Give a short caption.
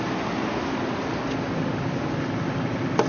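Steady mechanical hum of a running fan or blower.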